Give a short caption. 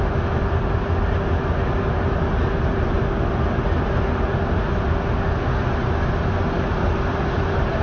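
Bus cruising at motorway speed, heard from inside the cabin: a steady drone of engine and tyre noise.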